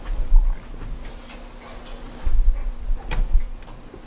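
Handling noise at a lectern as a laptop is worked: a few light clicks, with two dull low thumps, one about half a second in and one around two and a half seconds, over a faint steady hum.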